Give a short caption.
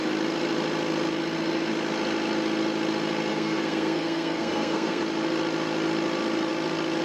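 John Deere 510D backhoe loader's turbocharged diesel engine running at a steady speed.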